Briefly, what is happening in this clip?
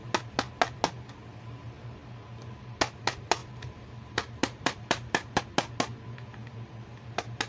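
Fingers tapping on a hard plastic makeup palette case.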